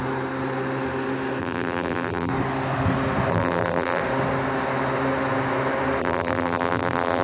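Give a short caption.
A pair of electric radiator cooling fans (motoventiladores) from a truck running off a battery at full speed: a steady electric-motor hum with a rush of air from the spinning blades. This is a test run after the fan motor was fitted with new carbon brushes.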